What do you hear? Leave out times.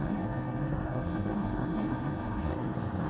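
City road traffic: a steady wash of passing cars.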